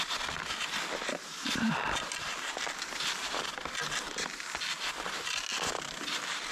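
Cross-country skis sliding over snow and ski poles crunching into it: a run of irregular crackles and scrapes.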